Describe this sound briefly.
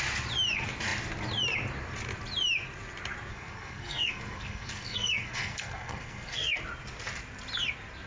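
Chicken calling.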